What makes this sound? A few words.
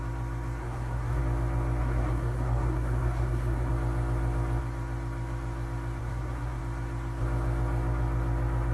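airbrush compressor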